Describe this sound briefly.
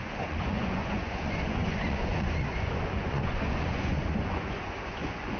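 Wind buffeting a deck-mounted camera's microphone over the rushing and splashing of water along a Flying 11 sailing dinghy's hull under way, a steady loud noise throughout.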